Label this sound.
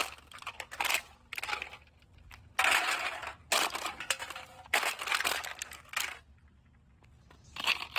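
aluminum cans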